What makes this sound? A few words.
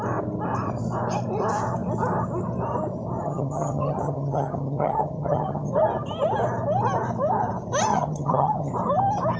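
puppy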